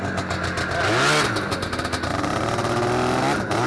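Ski-Doo Formula Plus snowmobile's 521 cc two-stroke engine, running through a new aftermarket exhaust can, revving as the sled pulls away. It gives one big rise and fall of revs about a second in, then smaller blips of throttle near the end.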